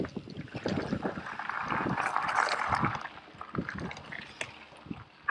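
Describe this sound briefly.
Orbea Rallon full-suspension mountain bike descending a rocky gravel trail: tyres crunching over stones.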